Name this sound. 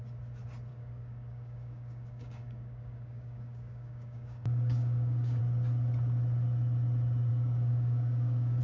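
appliance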